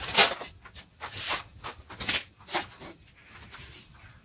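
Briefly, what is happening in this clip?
Hands handling parts at the back of a lathe bed: irregular rustling and scraping in short bursts.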